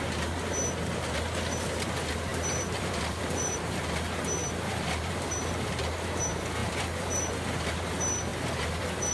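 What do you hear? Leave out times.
Allis-Chalmers 185 tractor engine running steadily while pulling and powering an International 440 wire-tie baler through a straw windrow.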